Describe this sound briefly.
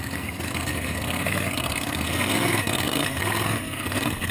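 Racing lawn mower's Briggs & Stratton Vanguard engine running hard, its pitch rising and falling as the driver accelerates and backs off for the turns, with knocks and rattles from the mower bouncing over the rough track.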